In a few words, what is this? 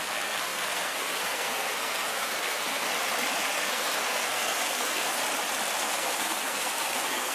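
creek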